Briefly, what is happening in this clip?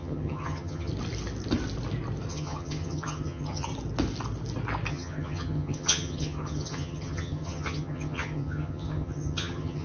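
Wet, sticky clicks and smacks of a hand squeezing and mixing rice with beef paya curry on a steel plate, together with close-up chewing and lip-smacking. A few sharper smacks stand out over a steady low hum.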